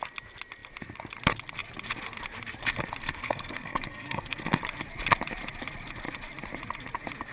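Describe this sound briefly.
Wind buffeting a camera mounted on a surf fishing rod.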